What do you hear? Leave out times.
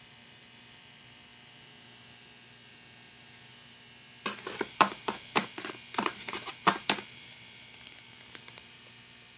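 Small plastic toy figurines being hopped and tapped along a cardboard box and floor.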